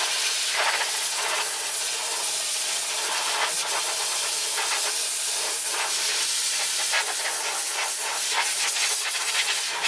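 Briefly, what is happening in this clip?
Dog grooming blow dryer forcing air out of its hose nozzle onto a German Shepherd's damp coat: a steady hiss with a faint hum under it.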